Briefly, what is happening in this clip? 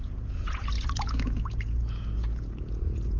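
Water trickling and sloshing in a shallow pond as a wet net is handled, over a steady low rumble.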